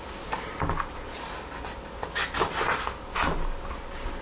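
Pages of a hardcover picture book being turned: a few faint, short paper rustles and taps.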